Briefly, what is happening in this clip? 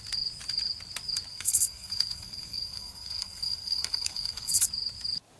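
Crickets chirping in a steady, pulsing high trill, with scattered small clicks and crackles.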